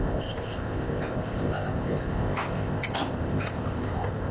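A steel spoon clinks sharply against steel plates and chutney bowls several times as chutney is ladled out, over a steady low rumble.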